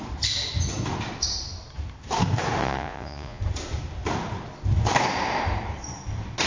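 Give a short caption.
Squash rally.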